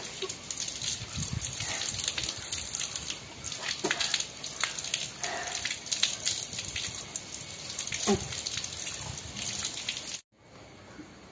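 Water running from an outdoor garden tap and splashing as a boy rinses at it, stopping abruptly about ten seconds in.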